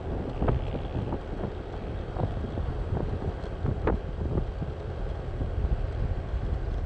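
Wind rushing over the microphone on a motor scooter riding at about 50 km/h, over a steady low rumble of engine and tyres, with a few brief thumps of wind buffeting.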